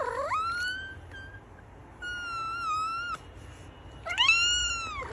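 Fluffy white longhaired cat meowing three times, each meow long and high-pitched. The first rises, the second holds nearly level with a slight wobble, and the last and loudest arches up and then drops low at its end.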